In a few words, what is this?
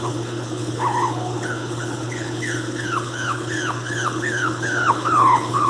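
puppy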